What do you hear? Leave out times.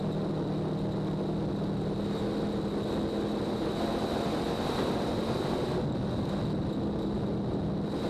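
Dirt track race car's engine running hard at racing speed, heard from inside the cockpit. Its pitch sags into each turn and climbs again down the straights, with a thin, steady high whine above it.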